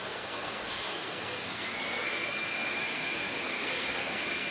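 Steady machine noise from table-top CNC milling machines running in a hall, with a high whine that rises slightly about two seconds in and then holds steady.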